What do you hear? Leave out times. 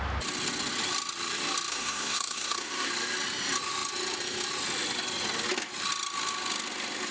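A saw cutting through the rusted old exhaust pipe of a 1992 Toyota 4Runner.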